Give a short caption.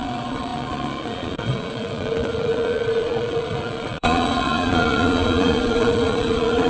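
Electric stirrer motor running steadily with a whine, its shaft mixing PVC powder in a plastic bucket.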